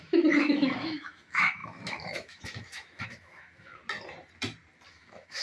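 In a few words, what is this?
dog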